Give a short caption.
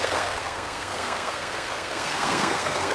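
Ocean surf washing in.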